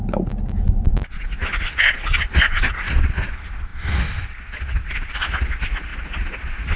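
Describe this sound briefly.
Rustling and handling noise of a neoprene wetsuit being pulled on, with heavy breathing, a steady low rumble and scattered sharp knocks and clicks.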